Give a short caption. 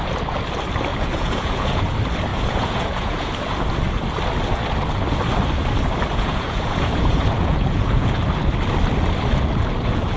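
Wind buffeting the microphone over water rushing along the hull of a small sailboat under sail at about 6 knots, with no engine running. The wind rumble swells in a few louder gusts.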